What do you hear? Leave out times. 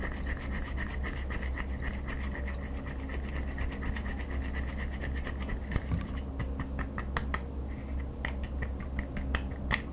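A silicone spatula scraping pressed powder makeup out of a compact: a continuous dry scratching.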